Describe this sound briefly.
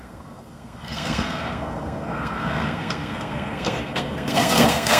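Pickup truck with a front-mounted snowplow working a snowy driveway.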